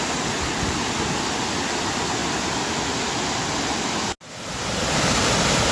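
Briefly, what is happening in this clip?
Dam spillway water rushing over rock ledges in a steady whitewater rush.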